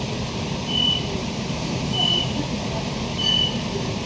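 Door-open beeper of a Queensland Rail IMU 160 series electric train standing at a platform: a short high beep about every second and a quarter, four times, over the steady low hum of the stationary train's equipment. The beeps signal that the doors are open.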